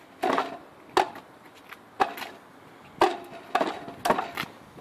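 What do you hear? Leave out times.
Wooden Wing Chun dummy (mook jong) struck by forearms and palms.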